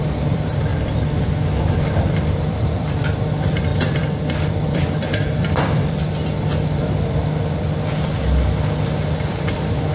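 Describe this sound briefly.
A metal utensil clinks against a griddle while a stuffed paratha is roasting.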